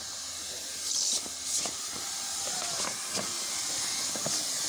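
Handheld hot-air plastic welding gun blowing a steady hiss while welding a black geomembrane dam liner. A brief louder rush comes about a second in, and a few light clicks follow.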